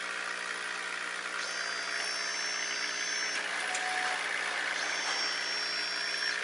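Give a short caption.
Desktop laser engraver at work: a steady fan hum.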